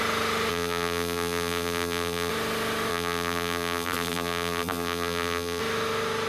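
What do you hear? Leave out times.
Automatic carousel screen-printing press running with a steady machine hum and scattered clicks and knocks.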